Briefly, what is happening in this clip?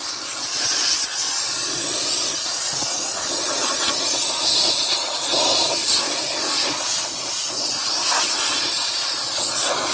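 Soft rubbing and small clicks of a towel and brush working the centre console.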